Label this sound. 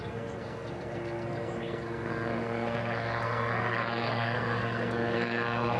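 gyrocopter engine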